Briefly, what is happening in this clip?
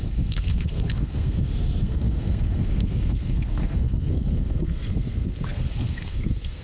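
Wind buffeting the microphone as a loud, steady low rumble, with faint small splashes of shallow water as a bonefish is held in it.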